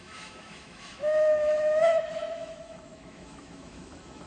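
Steam locomotive whistle: one blast starting about a second in, a single steady tone that rises slightly at its onset. It stays loud for about a second, then dies away slowly.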